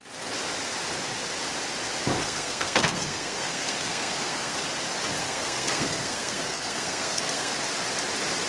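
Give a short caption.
Steady rain falling.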